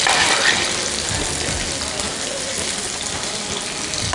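Steady sizzle of chicken pakoras frying in oil. A spoon clacks sharply against the pan about a quarter second in and again near the end, as potatoes and peas are served out of it.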